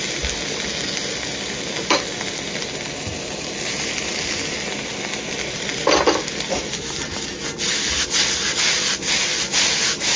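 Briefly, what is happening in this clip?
Fried rice sizzling in a wok over a single-burner gas stove, stirred with a metal ladle that scrapes and now and then knocks sharply against the pan.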